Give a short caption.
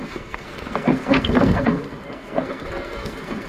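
Electric mountain bike (Specialized Turbo Levo) rolling along a dry dirt forest trail: tyres running over soil, leaves and roots.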